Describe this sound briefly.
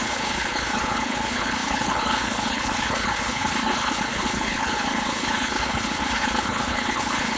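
A steady motor hum at a constant level.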